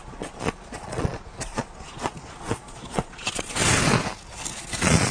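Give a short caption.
Shaved ice being chewed: a quick run of sharp crunches.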